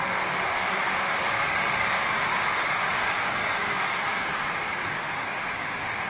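Steady whirring rush of a model train running on the layout's track, easing off a little about four seconds in.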